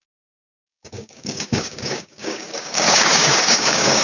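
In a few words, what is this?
plastic bags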